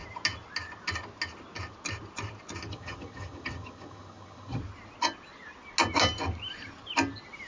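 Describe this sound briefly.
Sharp metal clicks and taps from the brass parts of an antique blowtorch being handled and fitted together.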